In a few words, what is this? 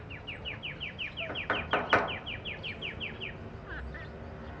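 bird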